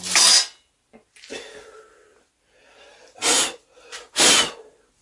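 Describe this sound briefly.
A person sneezing and breathing out hard.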